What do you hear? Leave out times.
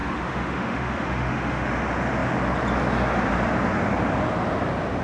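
Road traffic: cars passing and engines running, a steady wash of noise that changes abruptly several times.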